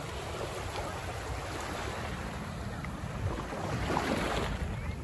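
Wind buffeting the microphone over small waves washing up a sandy beach, one wash swelling about three and a half seconds in.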